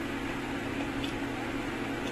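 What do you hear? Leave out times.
Steady low mechanical hum in a small room, with a few faint clicks as a man chews a mouthful of bread roll.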